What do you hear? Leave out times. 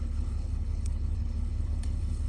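Small clicks and taps of a plastic pry tool working against an iPhone logic board and its metal shield.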